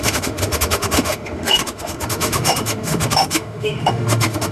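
Bottle gourd being peeled by hand with a blade: rapid, repeated scraping strokes across its skin.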